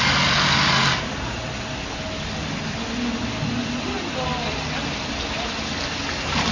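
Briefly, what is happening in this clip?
City street traffic: vehicle engines running.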